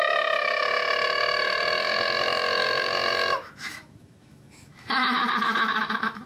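A baby's voice: one long, drawn-out vocal sound lasting about four seconds and sinking slightly in pitch. After a short pause comes a brief, pulsing burst of laughter.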